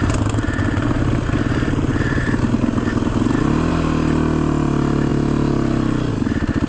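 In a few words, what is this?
off-road engine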